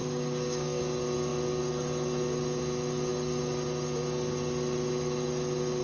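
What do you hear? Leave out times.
Shipboard machinery running steadily: a loud drone with several steady hum tones.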